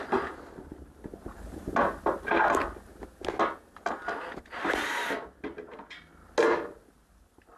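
Knocks, clatter and short scrapes from furniture parts and tools being handled during lamp-table assembly, in irregular bursts with quiet gaps, the loudest a single sharp knock near the end.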